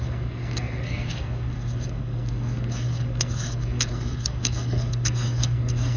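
Ultra-fine sandpaper rubbed by hand over the die of a delidded Xeon CPU, scraping off leftover solder: a run of short dry scratches that comes faster and denser after a couple of seconds, over a steady low hum.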